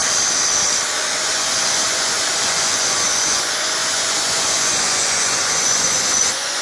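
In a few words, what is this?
angle grinder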